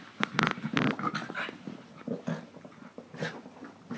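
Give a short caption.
Small terrier-type dogs play-fighting and growling.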